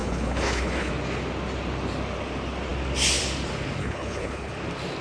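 Street traffic dominated by a city bus's low diesel engine rumble, with a short hiss like an air brake release about three seconds in; the rumble eases off soon after.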